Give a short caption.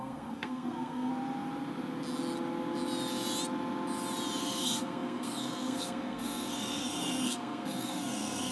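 Electric nail drill (e-file) spinning up to a steady whine.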